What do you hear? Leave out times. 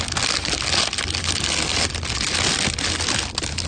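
A foil-lined popcorn bag crinkling as it is handled and turned.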